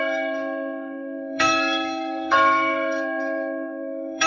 Rue de la Mairie, Douai, France - Douai - Carillon de l'hôtel de ville
Douai (Nord)
Carillon du beffroi de l'hôtel de ville
Ritournelles automatisées
5 June 2020, 14:00